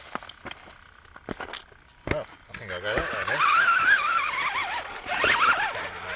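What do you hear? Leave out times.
Scattered clicks and knocks of a radio-controlled rock crawler working over rock and dry leaves.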